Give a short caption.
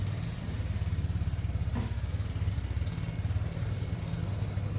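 Snow blower running steadily with a low hum.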